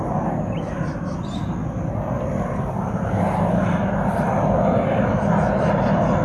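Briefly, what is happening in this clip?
Pilatus PC-21 turboprop trainer's engine, a steady drone that grows gradually louder as the plane approaches.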